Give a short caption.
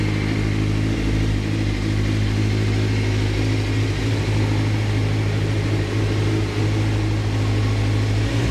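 Freshly rebuilt Suzuki GSX-R600 inline-four engine idling steadily.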